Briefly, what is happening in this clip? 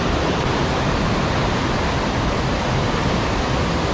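Steady rush of a mountain stream's flowing water.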